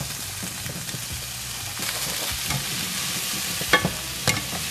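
Squash sizzling in olive oil and garlic in a sauté pan while being stirred; the sizzle grows a little louder about two seconds in. Two sharp clicks of the utensil against the pan come near the end.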